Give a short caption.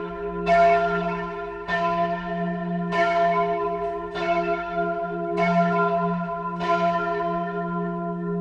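Bell 3 of a six-bell church peal ringing alone, a bronze church bell.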